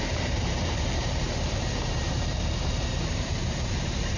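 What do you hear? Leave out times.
An engine running steadily, a low constant rumble under a steady hiss, with no change in speed.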